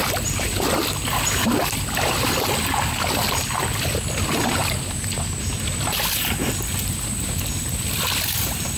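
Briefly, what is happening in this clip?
Shallow muddy water splashing and sloshing as a collapsible mesh trap net is lifted and handled, in irregular small splashes.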